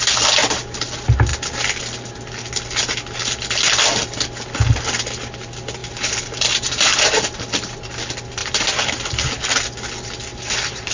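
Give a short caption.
2016 Panini Optic football card packs being torn open and the cards handled: repeated crinkling and tearing of the foil wrappers.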